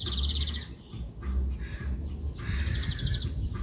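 A small songbird's rapid high trill, once at the start and again, shorter, about three seconds in, over a low background rumble.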